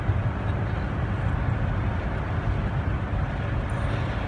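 Steady road and engine rumble heard inside the cabin of a car driving on a snow-covered highway.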